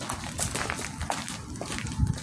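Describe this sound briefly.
Footsteps walking over debris and dry dirt ground, with scattered sharp ticks and irregular low thumps as the feet land.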